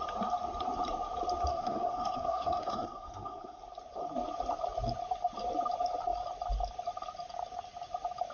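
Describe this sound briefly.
Muffled underwater sound picked up by a camera sealed in a dive case: a steady hum with faint scattered clicks and low rumbles.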